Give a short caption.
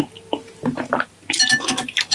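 Close-miked eating of noodle soup: wet chewing and lip smacks.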